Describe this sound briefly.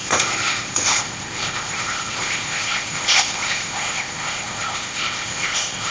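Metal spatula scraping and knocking against an aluminium kadhai in irregular strokes as masala is stirred and fried, with a faint steady sizzle underneath.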